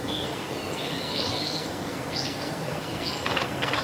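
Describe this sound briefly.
Yellow-throated buntings giving thin, high contact calls.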